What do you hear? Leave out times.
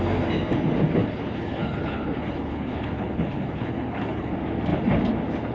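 Inside a KiHa 75 diesel railcar: the diesel engine drones steadily under power.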